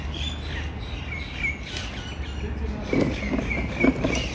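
Small birds chirping repeatedly in the background, with a few louder handling sounds about three seconds in.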